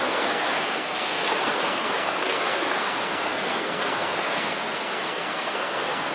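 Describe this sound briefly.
Steady rushing water of a river rapids ride.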